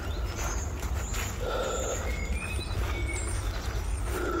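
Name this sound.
outdoor ambience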